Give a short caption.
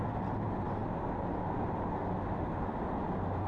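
Steady low rumble of road traffic crossing the bridge overhead, with a low hum that fades and returns.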